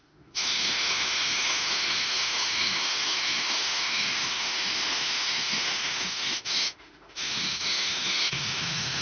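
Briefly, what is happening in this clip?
Spray gun spraying a finish in a steady hiss, cut off briefly several times as the trigger is released and squeezed again.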